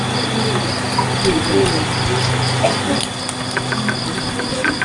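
Crickets chirping in a quick, even pulse, with a steady high trill beneath. A few sharp clicks, the loudest about halfway through.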